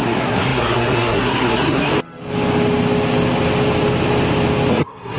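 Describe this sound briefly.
Lockheed Super Constellation's four Wright R-3350 radial piston engines and propellers droning steadily, heard inside the passenger cabin in flight.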